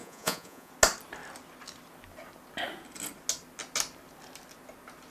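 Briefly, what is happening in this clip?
Sparse small clicks and taps of PC components and a screwdriver being handled as parts are fitted into a small PC case.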